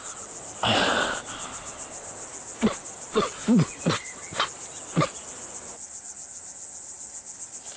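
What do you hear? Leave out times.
A steady high drone of insects.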